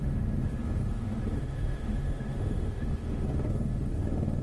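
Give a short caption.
Airbus H125 helicopter heard from inside its cabin: the rotor and turbine running steadily, with several thin, steady high-pitched whine tones over the low rotor noise.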